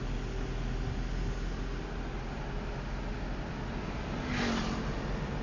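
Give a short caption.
A car's engine and tyre noise heard from inside the cabin while it drives: a steady low rumble.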